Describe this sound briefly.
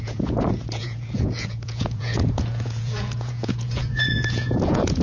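Handling noise from a phone carried and covered while someone moves: a long run of irregular knocks, rubs and rustles on the microphone.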